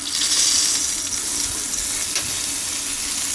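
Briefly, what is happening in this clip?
Chicken thighs sizzling on a Cobb charcoal grill, with fat spitting on the hot coals below.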